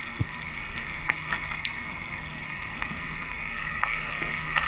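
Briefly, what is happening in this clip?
Underwater ambience picked up by a submerged camera.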